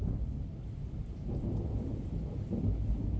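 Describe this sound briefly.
Heavy rain falling steadily in a thunderstorm, with a low rumble of thunder.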